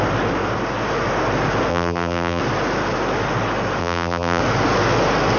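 Sea water rushing and breaking against the hull of a moving aircraft carrier, with wind: a steady rush of surf and spray that eases slightly midway and swells again near the end.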